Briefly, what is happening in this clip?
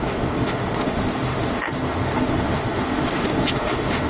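A person chewing and eating a fried chicken burger: scattered soft mouth clicks and smacks, with a few sharper clicks, over a steady background hum.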